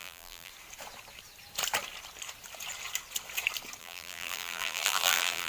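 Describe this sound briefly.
Hands rummaging through a heap of small wet fish in a metal basin: light sloshing and wet slapping.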